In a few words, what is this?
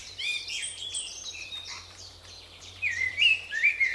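songbird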